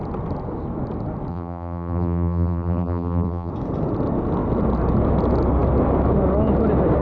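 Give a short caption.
Wind rushing over the microphone of a camera riding on a moving scooter, over the scooter's engine and road noise, growing steadily louder; a low steady engine hum runs beneath.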